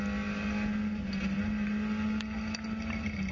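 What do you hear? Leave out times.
Race car engine heard from inside the cabin, running hard at fairly steady revs. The engine note dips briefly several times as the throttle is lifted, and fainter rising engine notes come and go above it.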